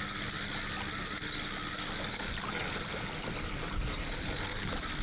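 A spinning reel being wound steadily, reeling in a fish after a bite, over small waves lapping on a stony shore. A low rumble joins in about three and a half seconds in.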